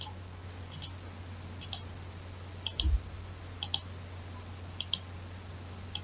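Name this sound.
computer mouse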